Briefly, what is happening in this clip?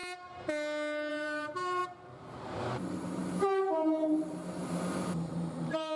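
Train horns sounded again and again by several different trains in turn, each a blast of one or two notes, with sudden cuts between clips and the rumble of the approaching trains between blasts.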